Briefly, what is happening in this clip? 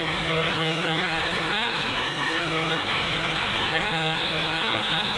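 Radio-controlled model airplane's motor heard from a camera on board, running at a steady pitch under heavy rushing air noise.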